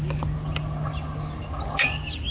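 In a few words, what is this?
outdoor ambience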